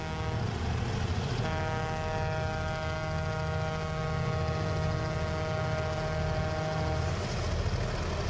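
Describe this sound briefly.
Diesel freight locomotive's air horn sounding a level-crossing warning as the train approaches.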